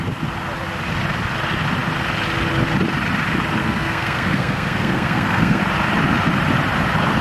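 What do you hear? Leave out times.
Douglas DC-6's four Pratt & Whitney R-2800 radial piston engines running as the propliner taxis, a steady propeller drone growing slightly louder, with wind buffeting the microphone.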